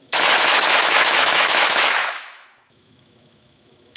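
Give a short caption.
PSA AKV 9mm pistol fired in rapid semi-automatic strings.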